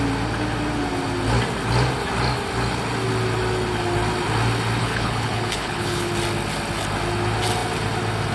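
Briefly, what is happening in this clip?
International tractor's diesel engine running steadily at idle.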